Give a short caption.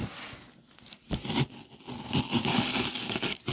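A knife slitting the plastic packing tape along a cardboard box's seam: scattered scrapes and clicks with pauses.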